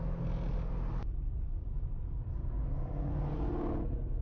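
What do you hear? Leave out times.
A V8 car engine running at steady revs, with a few abrupt cuts where clips are joined.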